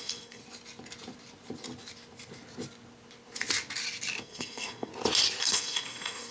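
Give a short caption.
Paper rustling and scraping in irregular soft bursts as strips of paper are rolled by hand into tight spiral tubes.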